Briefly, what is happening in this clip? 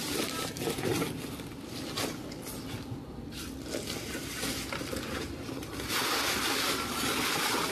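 Loose potting mix being added and worked in by hand around the bonsai's roots: irregular rustling and crinkling.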